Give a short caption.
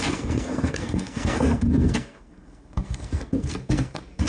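Irregular thunks, taps and rustling as cardboard boxes of baseball cards are handled, shifted and set down on a table.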